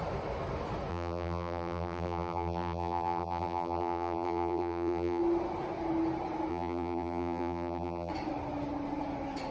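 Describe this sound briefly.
London Underground 1972 Stock tube train running and slowing down: a steady rumble of wheels on track.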